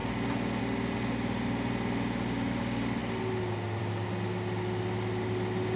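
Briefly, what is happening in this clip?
Komatsu mini excavator's diesel engine running steadily under hydraulic load as the machine levers itself with its boom and climbs on its tracks onto a dump truck's tilted bed, the hum shifting in pitch now and then as the controls are worked.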